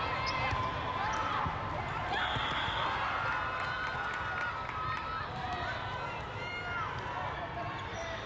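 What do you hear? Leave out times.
Indoor volleyball: sneaker squeaks on the sport court and ball hits over the chatter of a crowd in a large hall.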